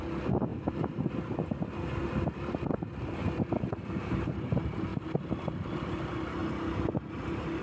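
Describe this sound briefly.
Motorcycle engine running at a steady pace while riding, with wind buffeting the microphone.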